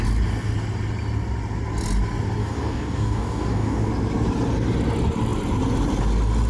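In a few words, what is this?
dump truck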